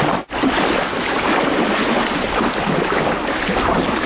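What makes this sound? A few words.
stream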